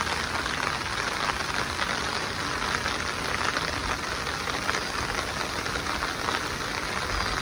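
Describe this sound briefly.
Steady monsoon rain falling, an even hiss of drops with no let-up.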